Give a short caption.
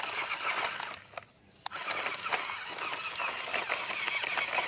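Plastic toy trucks pushed over gravel and rubble.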